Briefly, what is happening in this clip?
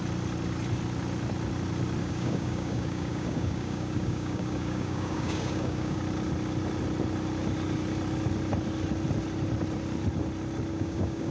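A road vehicle's engine runs steadily under wind and road noise, heard from on board while it drives along.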